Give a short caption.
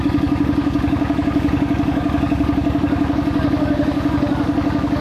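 Sawmill machinery running with a loud, steady hum and a rapid, even pulse.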